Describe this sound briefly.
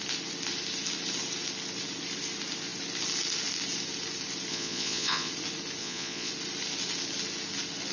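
Masala-coated drumstick pieces sizzling steadily as they shallow-fry in oil on a flat tawa. A few light clicks of metal tongs against the pan come as the pieces are turned.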